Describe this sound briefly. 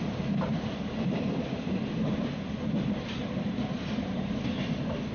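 Metro train running on an elevated track, heard from inside the car: a steady rumble with irregular rail clatter.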